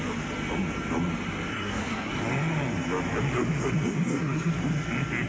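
Indistinct voices from an old TV episode's soundtrack over a steady rumbling background.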